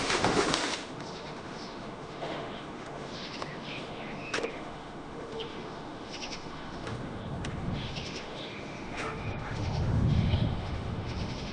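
Bedding rustling briefly as a duvet is pulled, then open-air ambience with songbirds chirping here and there over a steady background, and a low rumble swelling near the end.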